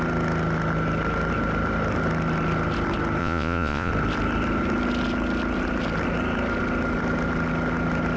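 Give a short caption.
Motorcycle engine running under way, heard from on the bike, over a steady rush of wind and road noise.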